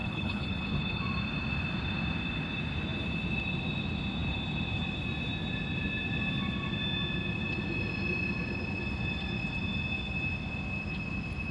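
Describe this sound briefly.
Freight train's steel wheels squealing as the cars roll through a curve: several long, steady high-pitched squeals over the low rumble of the train.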